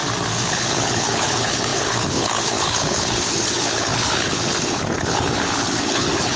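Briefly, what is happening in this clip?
Mi-8-family helicopter's main rotor and twin turbine engines running loud and steady as it lifts off and climbs away, with rotor wash buffeting the microphone.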